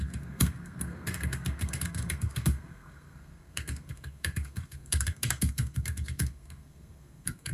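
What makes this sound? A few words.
keyboard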